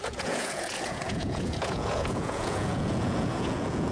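Skateboard wheels rolling on concrete, a steady rumble with wind on the microphone, broken by sharp clacks of the board near the start and once a little under two seconds in.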